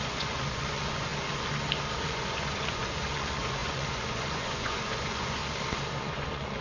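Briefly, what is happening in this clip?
Steady low mechanical hum with an even rushing noise beside a pot of fish stew cooking on the stove, with a few faint clicks of utensils against the pot.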